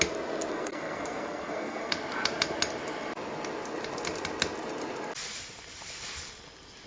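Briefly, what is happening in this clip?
Water boiling hard in a wok of squash pieces.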